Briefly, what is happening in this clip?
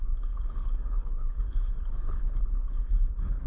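Steady low wind rumble buffeting a microphone at water level, over the wash of sea water around a stand-up paddleboard.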